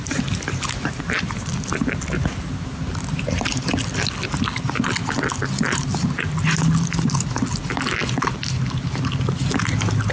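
Border collie mother licking and mouthing a newborn puppy to clean it just after birth: irregular wet licking and smacking clicks.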